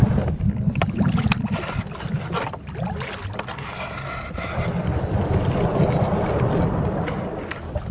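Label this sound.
kayak paddle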